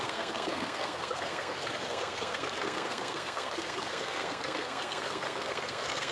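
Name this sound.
stream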